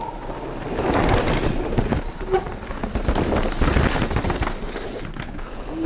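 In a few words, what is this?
mountain bike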